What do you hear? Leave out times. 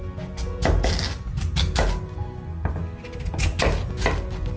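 Chef's knife chopping vegetables on an end-grain wooden cutting board.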